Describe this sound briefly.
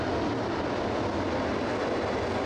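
A field of dirt late model race cars, 602 crate V8 engines, running together around the track in a steady loud roar.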